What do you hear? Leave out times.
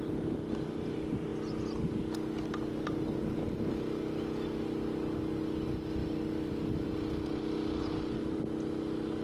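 Bow-mounted electric trolling motor running with a steady hum.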